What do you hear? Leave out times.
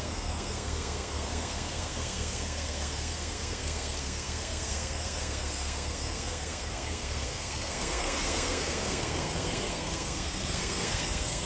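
A small scooter engine running at low speed in traffic, with other vehicles around.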